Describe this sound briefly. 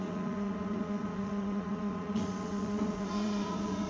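Steady electrical hum inside a MAZ-203T70 trolleybus cabin while it stands still: several held tones, the deepest the strongest, with no drive-up whine.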